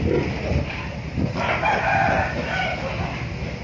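A rooster crowing once, a drawn-out call of about a second and a half starting near the middle.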